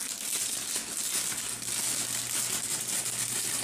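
Thin clear plastic packaging bag crinkling irregularly as it is handled and pulled open.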